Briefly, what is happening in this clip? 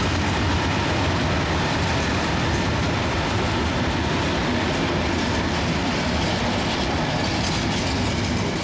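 A train passing close by.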